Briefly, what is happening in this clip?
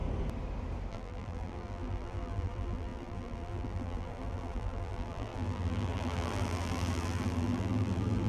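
Wind buffeting the microphone of a moving vehicle, with an engine running underneath.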